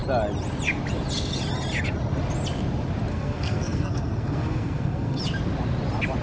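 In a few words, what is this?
animal calls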